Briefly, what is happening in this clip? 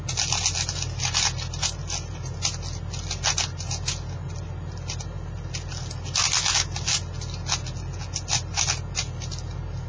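4x4x4 speed cube being turned fast by hand: irregular bursts of plastic clicking and clacking as the layers turn, with short pauses between bursts. A steady low hum runs underneath.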